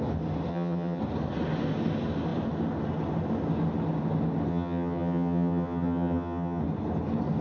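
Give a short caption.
A vehicle on the move: a steady engine drone with a constant hum, under an even wash of road noise.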